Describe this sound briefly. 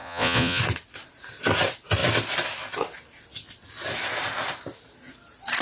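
Wet cement mortar being scraped and smoothed by hand and trowel while shaping a stove top, in short intermittent strokes.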